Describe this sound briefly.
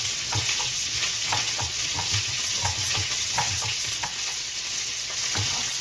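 Food sizzling steadily as it fries in a pan.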